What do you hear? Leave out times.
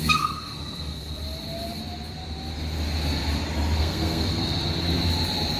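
Hamburg U-Bahn train running on curved track, its wheels squealing in a steady high-pitched tone over a low rumble.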